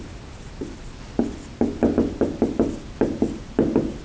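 Blue dry-erase marker writing on a whiteboard: a faint run of about a dozen short strokes and taps, starting about one and a half seconds in.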